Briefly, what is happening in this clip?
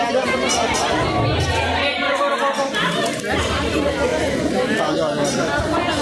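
Crowd chatter: many voices talking over one another at once, with no single clear speaker.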